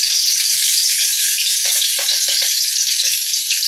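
Chopped ginger and green chillies sizzling and crackling in hot refined vegetable oil in a metal kadai, stirred with a flat metal spatula. A steady hiss runs throughout, with a cluster of sharper pops about two seconds in.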